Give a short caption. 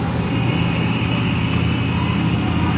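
Steady low hum with a hiss over it, unchanging through a pause in the speech, typical of the background noise of an old recording.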